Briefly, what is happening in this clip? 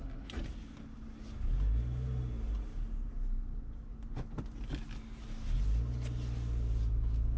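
Car running along the road heard from inside the cabin.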